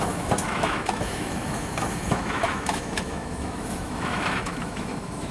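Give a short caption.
Automatic cartoning machine running.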